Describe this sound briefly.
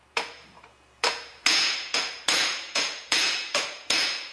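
Hammer blows on a steel pipe used as a bearing driver, tapping a warmed roller bearing down onto a Dodge NV4500 transmission's main shaft.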